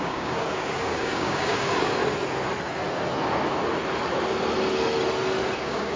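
Steady road traffic noise from cars and motorcycles running along the street, with a short steady engine tone about five seconds in.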